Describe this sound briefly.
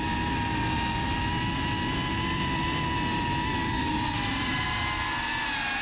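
GEPRC FPV quadcopter's brushless motors and propellers whining steadily at a high pitch, with rushing wind noise as heard on the onboard camera.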